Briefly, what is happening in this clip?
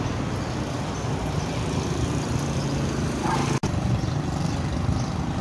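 Street traffic: cars driving past, a steady low rumble of engines and tyres.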